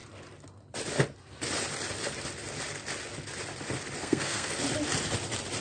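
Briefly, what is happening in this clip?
Thin plastic shopping bag rustling and crinkling in irregular bursts as hands rummage in it and pull out cardboard snack boxes.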